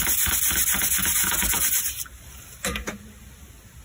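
Graphite pencil held on its side, rubbed back and forth over paper laid on a low-relief template in quick, even strokes, several a second. The shading stops about two seconds in, and a single light tap follows about a second later.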